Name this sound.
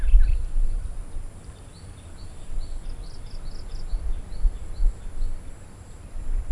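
wind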